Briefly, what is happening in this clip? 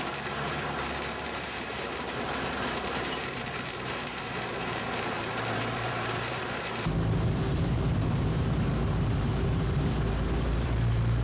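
Race car engines running loudly.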